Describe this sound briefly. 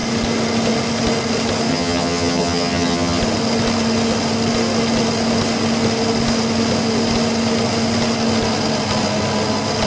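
Meccano model of a tandem compound mill engine running, a steady mechanical whirr with a constant hum at an even pitch and level throughout.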